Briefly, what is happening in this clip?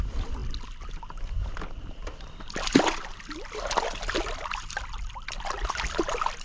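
Hooked brown trout splashing and thrashing at the surface of a stream as it is played in, with water sloshing.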